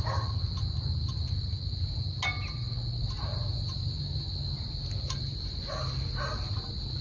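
Crickets chirping in a steady, unbroken trill over a low steady rumble. A single sharp metallic clink comes about two seconds in.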